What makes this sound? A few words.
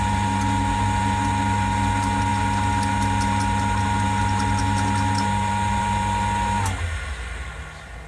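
lathe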